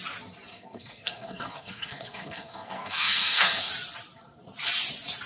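Dry leaves rustling and crackling as macaques move about on leaf-strewn ground, with two louder hissing rustles, the first about two and a half seconds in and lasting about a second, the second shorter about four and a half seconds in.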